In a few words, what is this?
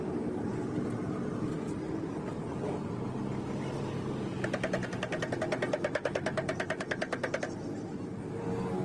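scraping tool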